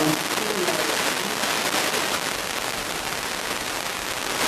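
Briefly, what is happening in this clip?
An audience member asking the presenter a question, faint and off-mic, in two stretches, with a crackling hiss throughout.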